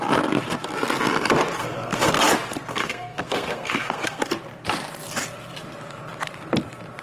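Crinkling and crackling of plastic and foil trading-card pack wrappers being handled and opened, with irregular sharp clicks and rustles, busier at first and quieter in the last couple of seconds.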